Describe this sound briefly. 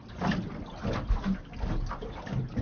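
Water slapping and lapping against the hull of a small boat in irregular splashes.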